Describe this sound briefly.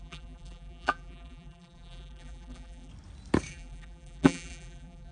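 About six sharp, irregular knocks against a wooden board and cinder block.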